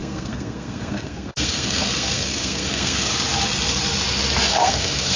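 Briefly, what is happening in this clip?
Shrimp fried rice sizzling in a nonstick frying pan as it is stirred and tossed with plastic tongs, with occasional light scrapes and clicks of the tongs against the pan.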